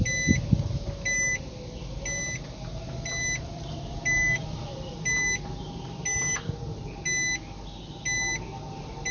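A car's in-cabin warning chime beeping steadily, about once a second, over the low hum of the running car.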